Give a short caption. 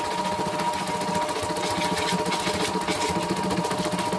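CNY E960 computerized embroidery machine stitching, its mechanism running with a steady whine and hum and stretches of fast, even needle ticking.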